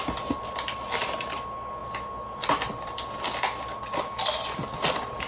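Crinkling of a plastic potato chip bag as hands reach in and pull chips out, with crunching of chips being bitten, heard as scattered sharp crackles and clicks.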